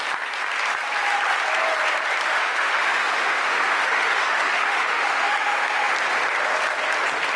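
Audience applause, dense and steady.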